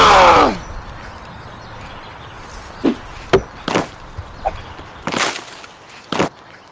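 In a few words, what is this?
yell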